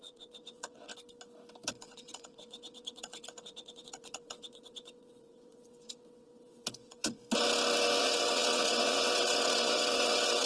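Hand file rasping in quick, even strokes on a small steel nut held in a stopped lathe chuck, then a couple of clicks, and the vintage Bertram lathe switches on abruptly about two-thirds of the way in, running loud and steady with a file held against the spinning work.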